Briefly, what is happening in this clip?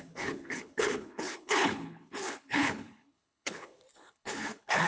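Hacksaw cutting 32 mm plastic waste pipe.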